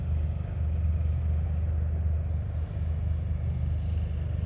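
Steady low hum of a running engine, unbroken throughout, with a faint even hiss above it.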